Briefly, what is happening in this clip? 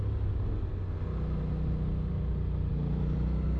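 Honda NC750X's parallel-twin engine heard from the bike while riding, its pitch repeatedly rising as it accelerates and falling as the throttle is closed.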